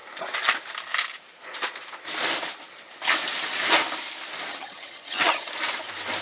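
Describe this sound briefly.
Irregular handling noises: scattered clicks, knocks and scraping rustles, with a couple of short rising bird chirps.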